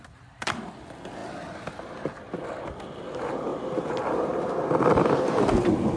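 Skateboard wheels rolling on concrete, growing louder as the board approaches, with a sharp clack about a second in.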